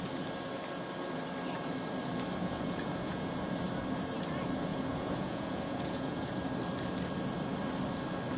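Steady drone of a standing electric train's running equipment, a low hum with an even high hiss over it that does not change.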